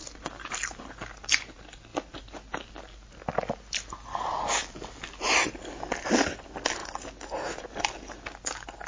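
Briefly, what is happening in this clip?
Close-miked biting and chewing of a cheese-topped bread loaf with a toasted crust: irregular crisp crunches between steadier chewing.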